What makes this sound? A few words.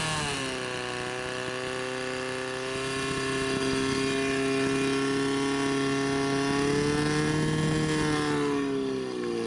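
fire pump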